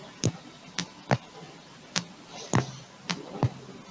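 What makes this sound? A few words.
clicks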